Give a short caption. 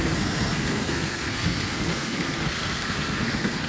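Steady rain falling, with several low rumbles that swell and fade through it.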